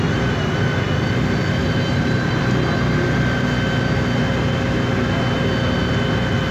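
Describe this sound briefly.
Whine of the Voith DIWA 864.3 automatic gearbox on a MAN Lion's Classic city bus, heard from inside, over the low hum of its MAN E2876 CNG engine.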